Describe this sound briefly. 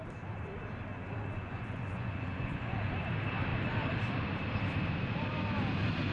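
Boeing 747-400ER's four GE CF6 turbofans running at high power as the jet rolls down the runway toward and past the microphone. The engine noise grows steadily louder under a steady fan whine.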